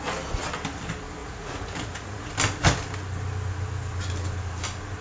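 A mains plug and wall socket being handled: two sharp clicks about a quarter second apart about halfway through, a faint low hum for a couple of seconds around them, and a lighter click near the end.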